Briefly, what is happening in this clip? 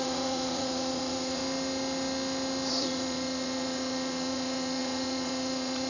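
Mazak QT-15N CNC lathe running with its chuck spinning: a steady machine hum with several constant whining tones.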